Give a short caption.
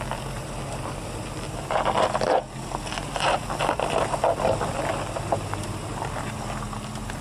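Jeep Grand Cherokee rolling slowly over a stony dirt track: a steady low engine hum.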